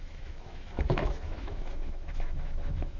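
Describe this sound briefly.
Macrame yarn rustling and scraping as it is worked with a crochet hook, with scattered light ticks.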